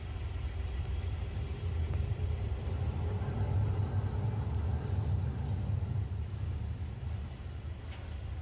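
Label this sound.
diesel locomotive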